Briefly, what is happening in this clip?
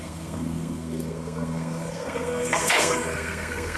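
Komatsu PC200 hydraulic excavator working.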